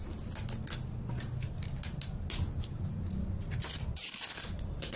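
Packing tape and plastic wrap being pulled and torn from a cardboard shipping box. Small clicks and crinkles come first, then a loud rip lasting under a second about four seconds in.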